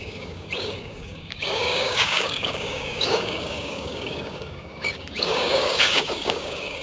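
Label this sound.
RC car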